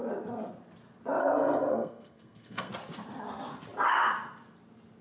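A Chihuahua barking in several bursts, the loudest about four seconds in, with a quick run of sharp clicks between them.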